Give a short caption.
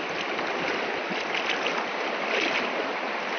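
Shallow river water running steadily over stones, an even rushing noise.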